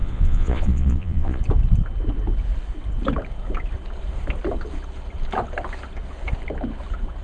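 Wind rumbling on the microphone and water lapping against the side of a small fishing boat, with scattered small knocks and splashes at the hull.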